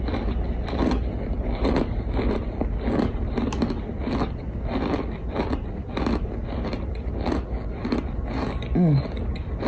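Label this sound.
chewing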